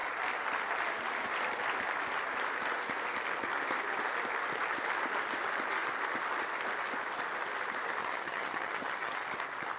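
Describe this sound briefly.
A congregation applauding: a steady, sustained round of clapping from many hands.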